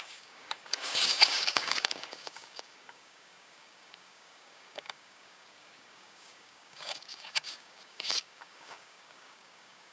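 Handling noise: a burst of rustling and clicking about a half to two and a half seconds in, then a few short, sharp clicks and taps later on.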